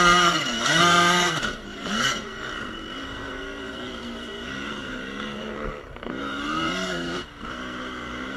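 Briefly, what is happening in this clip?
1986 Kawasaki KX125's two-stroke single-cylinder engine ridden hard. It revs in repeated loud bursts, its pitch climbing and falling back with each burst of throttle.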